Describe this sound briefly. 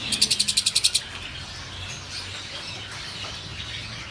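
Caged lovebirds chirping.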